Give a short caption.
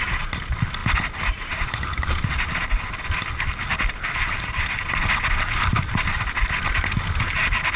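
Mountain bike ridden fast over dirt singletrack, heard from a camera on the rider: steady tyre noise on the dirt, the bike rattling over bumps, and wind on the microphone.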